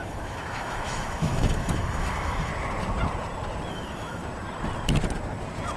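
Rustle and rumble on the microphone of a camera hanging under helium balloons in flight, with faint high squeaks now and then and one sharp click about five seconds in.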